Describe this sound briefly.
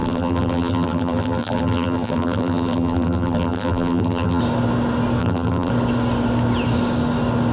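Sharp irregular clicks and taps from a female northern cardinal's beak and feet on a clear plastic window feeder as it eats seed, with faint distant bird chirps. Under it all runs a steady low hum of city background noise.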